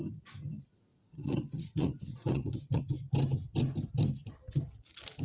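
Scissors cutting through crumpled paper pattern sheet in quick repeated snips, about four a second, starting about a second in.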